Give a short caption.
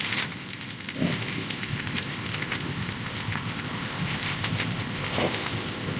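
Eggs frying in oil in a skillet, a steady sizzle with a few small pops and crackles scattered through it, the burner under the pan turned off.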